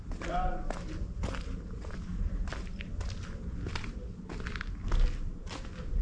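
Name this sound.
footsteps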